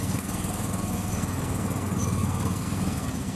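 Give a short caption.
A steady, low mechanical hum of a running engine.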